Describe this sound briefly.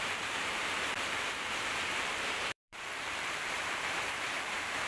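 Heavy rain falling on a tin roof and foliage: a steady, dense hiss.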